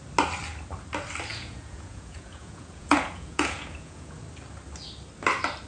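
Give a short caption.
An eating utensil clinking and scraping on a plastic plate while someone eats, in scattered sharp taps at an irregular pace.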